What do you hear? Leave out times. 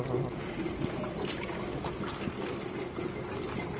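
Steady rain with water pouring down from above, splashing onto a wet concrete floor and into buckets.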